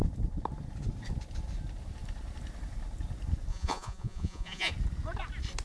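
Outdoor low rumble on the microphone with faint voices, and a single sharp knock about four seconds in.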